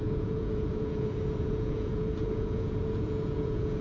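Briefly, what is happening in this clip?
Electric suburban train running steadily between stations, heard from inside the carriage: a constant low rumble with a steady hum, and a few faint clicks.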